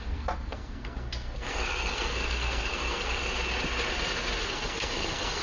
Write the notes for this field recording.
kaffeemaschine, kunden, verkehrsgeräusche, das läuten dere kirchglocken der agneskirche, morgens, soundmap nrw: social ambiences/ listen to the people - in & outdoor nearfield recordings, listen to the people